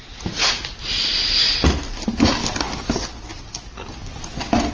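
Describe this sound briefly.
Handling noise from a plastic-wrapped LED fog light being lifted out of its cardboard box: crinkling plastic film and scattered light knocks of the plastic housing.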